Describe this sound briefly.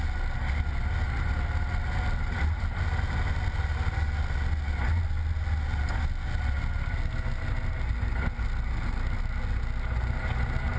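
Honda Varadero motorcycle engine running steadily while riding a rough dirt track, mixed with a low rumble of wind on a helmet-mounted microphone.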